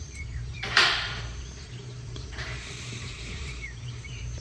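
Outdoor ambience with a steady low rumble, a sharp knock or rustle about a second in, and a few faint bird chirps.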